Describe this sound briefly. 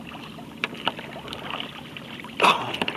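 Choppy water splashing and slapping against a Wilderness Systems Tsunami 165 sea kayak's hull while it is paddled.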